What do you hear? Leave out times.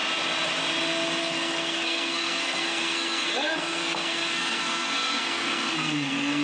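Countertop blender motor running steadily while blending fruit with liquid nitrogen poured in.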